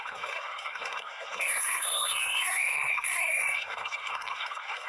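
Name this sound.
thrush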